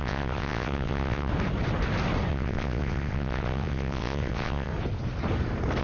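Heavy wind buffeting on a bike-mounted camera's microphone during a fast downhill descent on a bicycle: a loud, gusty rumble that swells and dips irregularly.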